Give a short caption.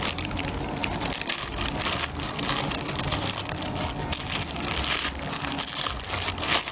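Plastic mailer bag being torn open and crumpled by hand, a dense, continuous crackling and rustling of thin plastic film.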